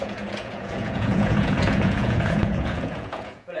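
Large wheeled OSB (oriented strand board) storage box being pulled across concrete paving slabs, its wheels rumbling steadily, loudest in the middle and dying away just before the end.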